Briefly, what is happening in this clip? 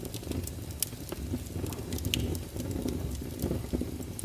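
Crackling fire sound: irregular sharp crackles and pops, a few much louder than the rest, over a steady low rumble.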